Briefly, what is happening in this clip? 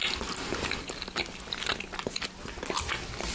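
Close-miked biting and chewing of iced gingerbread by two people: many irregular crisp crunches, with chewing between them.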